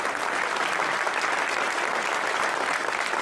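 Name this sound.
applause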